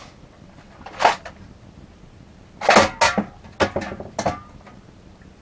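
Nerf Demolisher 2-in-1 blaster: a single sharp snap about a second in, then a quick cluster of loud knocks a couple of seconds later, trailing off into a few lighter clatters.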